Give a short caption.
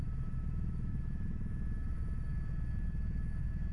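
Helicopter engine and rotor heard from inside the cabin in flight: a loud, steady low rumble with a constant high whine over it.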